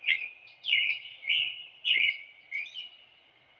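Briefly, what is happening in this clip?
American robin singing.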